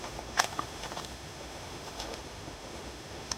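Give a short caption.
A dog eating soft food (ground meat, egg, chopped vegetables) from a wooden bowl: irregular wet chewing and mouthing clicks.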